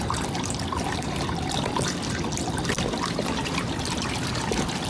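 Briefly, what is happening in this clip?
Water gurgling and splashing weakly at the surface, pushed up through the short outlet of a small Eheim Compact On 600 submersible aquarium pump, with scattered small splashes. The flow is only a dribble, a weak output for the pump.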